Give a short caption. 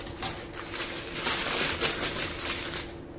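Parchment paper crackling and rustling as it is unrolled and cut with scissors, made up of many irregular short crackles and snips.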